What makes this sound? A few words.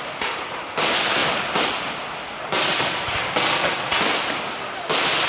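fireworks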